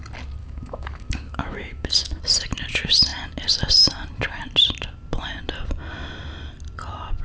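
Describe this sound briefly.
Bubble gum being chewed close to a binaural microphone: wet, clicky mouth sounds, with soft whispering in between.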